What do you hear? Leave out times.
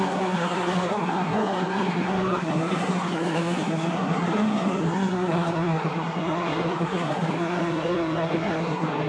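A pack of four-cylinder Mini Stock race cars running laps on a short paved oval, many engines overlapping at once. Their pitch keeps rising and falling as the cars brake into the turns, accelerate off them and pass by.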